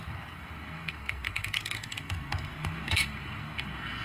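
Utility knife blade cutting and shaving the tip of a reed calligraphy pen: a run of small irregular clicks and scrapes, with one sharper snap about three seconds in.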